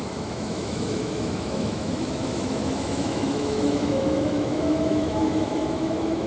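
Sanyo 3050 series electric train accelerating out of the station, wheels rolling past with a steady rumble. A motor whine rises slowly in pitch as it gathers speed.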